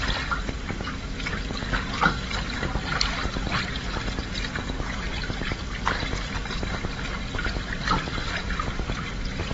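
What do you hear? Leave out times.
Water lapping and splashing against a sea kayak's bow as it moves through choppy water, in many irregular small splashes over a steady low rumble.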